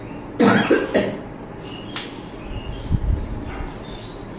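A cough in two short bursts, about half a second and a second in, then a single sharp click; faint bird chirps sound through the second half.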